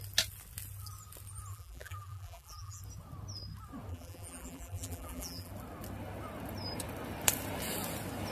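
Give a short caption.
Small birds chirping, short falling calls repeated many times.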